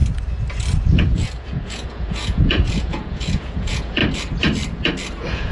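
Irregular metallic clicks and taps as a thread-locked brake caliper guide pin bolt is worked and started into its thread, over a low steady rumble.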